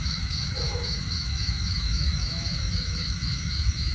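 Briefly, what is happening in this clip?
Insects, crickets by the sound of it, trilling steadily in a fast, even pulse, over a low rumble of background noise.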